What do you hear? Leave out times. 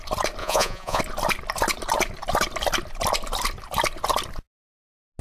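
Water from a bathroom faucet trickling and splattering into the sink basin, with a cat drinking from the stream.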